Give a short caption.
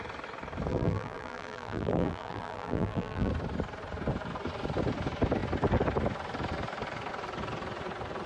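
A steady engine drone holding several pitches.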